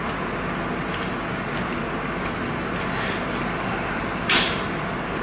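Small metal hardware handled by hand: faint light clicks of nuts and fittings as a nut is threaded on, with one brief louder rasp about four seconds in, over a steady room hum.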